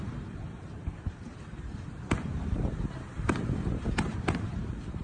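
Aerial firework shells bursting: four sharp bangs, one about two seconds in, one a second later, then two close together, over a steady low rumble.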